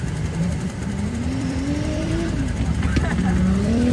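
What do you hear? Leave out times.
Off-road 4x4's engine revving up and easing off several times as it is driven over rough dirt terrain, the pitch climbing in long pulls and dropping back between them.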